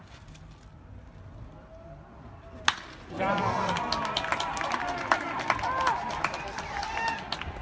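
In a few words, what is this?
baseball crowd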